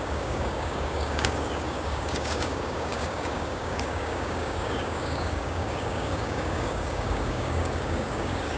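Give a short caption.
Riverbank ambience: a steady high insect trill over a low background rumble.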